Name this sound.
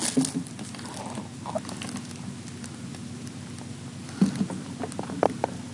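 taps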